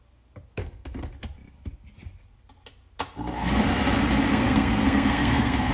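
A few handling knocks and clicks, then a sharp click about three seconds in as a countertop blender starts up and runs steadily, pureeing boiled vegetables and broth into soup.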